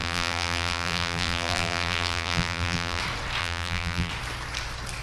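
Congregation applauding, an even patter of many hand claps that slowly dies away towards the end.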